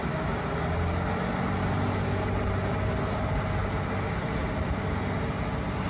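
An engine running steadily at a constant low pitch, with a short knock near the end.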